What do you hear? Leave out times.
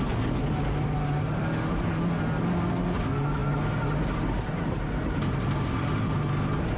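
Rally car engine at speed heard from inside the cockpit.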